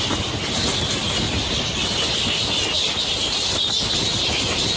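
Wingbeats of a straw-coloured fruit bat flying overhead, against a steady high-pitched background chorus.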